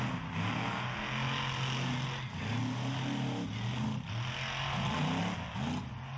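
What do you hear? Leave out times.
Chevy mega truck engine revving hard under throttle as it churns through mud.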